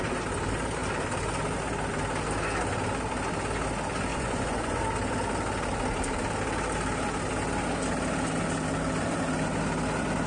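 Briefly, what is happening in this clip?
Swaraj 834 FE tractor's diesel engine running steadily with a low, even engine note, heard from the driver's seat.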